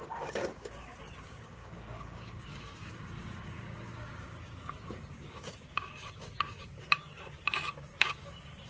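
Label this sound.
ladle stirring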